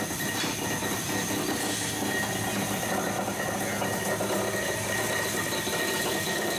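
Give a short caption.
Blackfriars plastic granulator running, its rotor chopping plastic ticket strip into granules: a dense, steady mechanical rattle with a steady high whine.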